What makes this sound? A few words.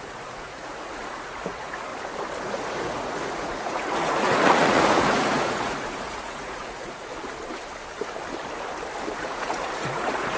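waves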